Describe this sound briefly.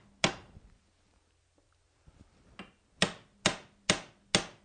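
Hammer striking a steel pickle fork (ball joint separator) wedged between a Willys MB tie rod end and its steering arm, to pop the tapered tie rod end stud out of the arm.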